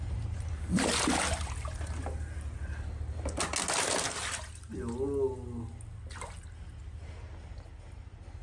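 Water splashing hard twice in a shallow tiled pond as a young crocodile lunges and thrashes at a floating plastic bottle: once about a second in and again around four seconds in.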